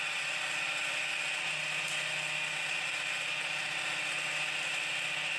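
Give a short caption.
Van de Graaff generator's small 12 V DC motor and belt drive running with a steady whine, with a few faint ticks.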